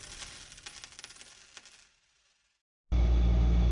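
Coins clinking and jingling, a quick run of small metallic clicks that fades away by about halfway. After a moment of silence, a steady low hum of room noise starts near the end.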